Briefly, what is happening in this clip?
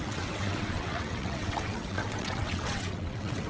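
Wind rumbling on the microphone over small waves washing onto a sandy shore, with two short thumps.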